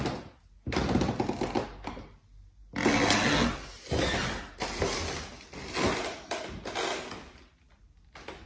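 Rustling and knocking handling noise from a handheld phone carried while walking, in irregular stretches of about a second each with short gaps.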